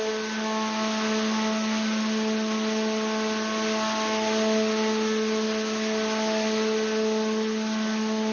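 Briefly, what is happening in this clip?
High-speed five-ply corrugated paperboard production line running: a loud, steady machine hum with one strong low tone and its overtones.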